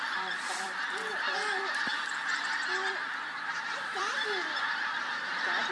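A large flock of pink-footed geese calling in flight overhead, many short, arching calls overlapping continuously.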